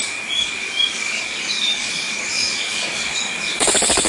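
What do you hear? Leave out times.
Cililin (black magpie) giving harsh, rapid rattling calls in two bursts.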